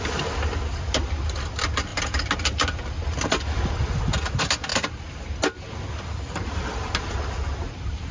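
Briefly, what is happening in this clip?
Steel Stanley Classic lunch box being packed and shut: scattered sharp metal clicks and clacks as gear is settled inside, the lid is closed and the latches are snapped down.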